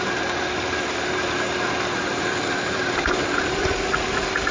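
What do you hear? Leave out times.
Robot vacuum running, its fan and brush motors giving a steady whirring hum.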